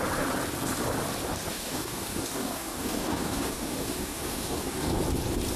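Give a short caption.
Thunderstorm.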